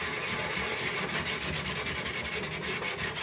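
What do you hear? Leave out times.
Steel chisel rubbed rapidly back and forth on a perforated diamond sharpening plate, a steady gritty scraping in an even rhythm of strokes as it grinds metal off the chisel.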